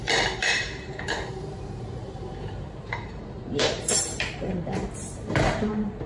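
Metal clinks and knocks of a spoon and a pressure cooker's lid and handles being worked as the cooker is opened after its whistles, with a louder, heavier knock about five and a half seconds in.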